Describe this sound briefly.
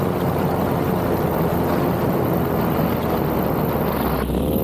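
Paramotor engine and propeller running in flight.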